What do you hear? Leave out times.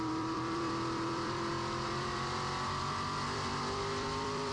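Semi Late Model race car's V8 engine running hard at racing speed.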